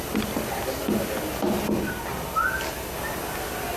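Handling noise at a lectern: about five knocks and bumps in the first two seconds, then a brief rising squeak, over a steady room hum.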